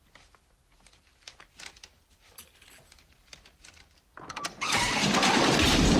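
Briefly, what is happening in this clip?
Scattered light footsteps and small knocks.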